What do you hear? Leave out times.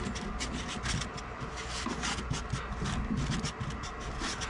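Ridgid tubing cutter being turned around a copper water pipe, its cutting wheel scraping and clicking quietly in short, irregular strokes as it scores into the pipe.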